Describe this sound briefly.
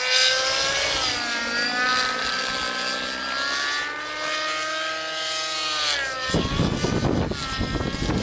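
Thunder Tiger Raptor 50 SE radio-controlled helicopter in flight: its TT 53 glow-fuel engine and rotors running, the engine's pitch rising and dipping again and again as it is thrown through manoeuvres.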